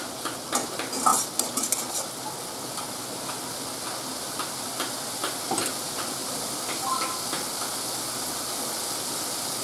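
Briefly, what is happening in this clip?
Potatoes frying in spiced masala in a metal kadai: a steady sizzle, with a spatula scraping and knocking against the pan now and then.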